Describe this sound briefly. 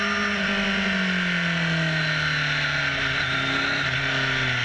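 Motorcycle engine rising and falling in pitch as the throttle is opened and closed through a series of bends, over steady wind and road hiss.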